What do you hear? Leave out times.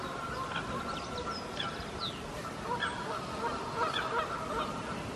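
Wild birds calling: a continuous chorus of calls, with many short, high chirps scattered through it.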